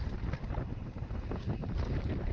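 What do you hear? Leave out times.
Wind buffeting the microphone of a camera riding on a downhill mountain bike at speed, over a steady low rumble of tyres on a dirt trail. Frequent clatter and knocks run through it from the bike's chain, frame and suspension over the rough ground.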